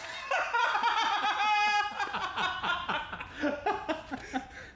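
A man laughing in a long run of laughter that fades toward the end.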